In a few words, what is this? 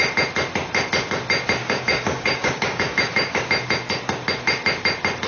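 hammer on anvil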